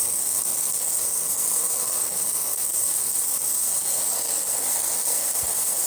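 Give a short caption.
Water sprinkling onto plants in a steady hiss.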